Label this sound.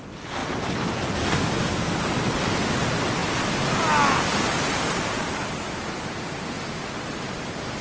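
ocean surf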